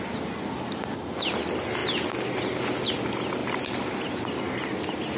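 Open-air ambience with a steady high-pitched insect drone and a few short falling bird chirps, broken by several sharp clicks.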